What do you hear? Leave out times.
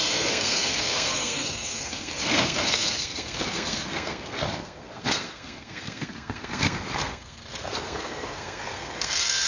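Shelled corn pouring from a sack into a feed trough: a steady hissing rush of kernels, in two long pours with a couple of knocks between them.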